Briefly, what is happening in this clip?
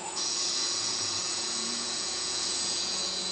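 Homemade CNC mill's spindle running with a one-inch aluminium part in it, turned against a fixed lathe turning tool.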